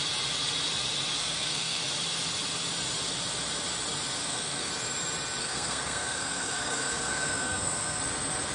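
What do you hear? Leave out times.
Airbus A319 auxiliary power unit (APU), the small gas turbine in the tail cone, running with a steady rushing exhaust noise and a high whine.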